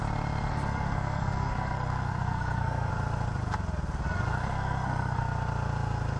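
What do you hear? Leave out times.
Small air-cooled single-cylinder motorbike engine running under way, its pitch rising and falling with the throttle.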